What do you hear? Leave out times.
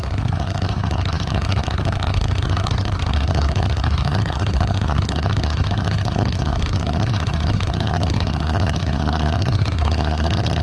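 An engine running steadily.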